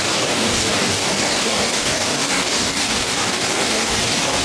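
Fountain jets splashing steadily into a pool, a constant rushing hiss.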